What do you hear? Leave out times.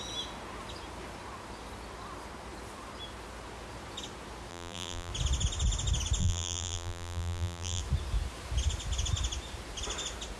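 Birds calling in a garden.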